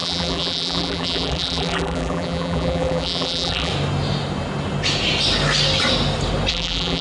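A plastic spreader scraping polyester body filler across a car's steel panel in repeated short strokes while filling dents.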